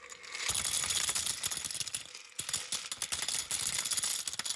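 Many small plastic bricks clicking and clattering together in a dense, busy rattle. It comes in two long runs with a short break a little past halfway.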